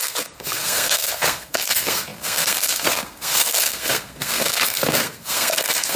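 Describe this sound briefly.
Slime squeezed and pressed by hand: dense, irregular crackling and crinkling as air pockets and the crunchy skin of fluffy cloud-type slime pop and tear.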